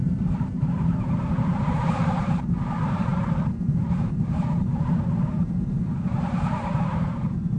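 Steady, loud low rumble, with fainter muffled sounds in the middle range that come and go above it.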